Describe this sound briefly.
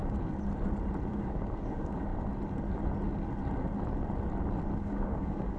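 Steady wind rumble on a bicycle-mounted camera's microphone as the bike rolls along at riding speed, with a steady low hum underneath.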